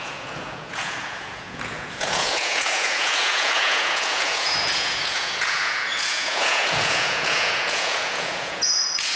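Table tennis ball striking bats and the table during a rally: a few sharp ticks over steady background noise.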